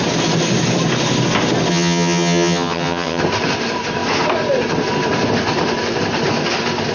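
Electric ice-block crusher grinding a large block of ice: a loud, steady, clattering rattle as the block is shaved into chips. The sound turns slightly duller and quieter about two and a half seconds in.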